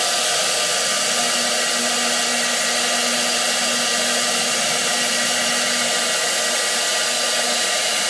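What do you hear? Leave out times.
Handheld hair dryer running steadily, blowing hot air into an iced-up freezer-to-refrigerator air vent to thaw it. A low hum under the rush of air comes and goes.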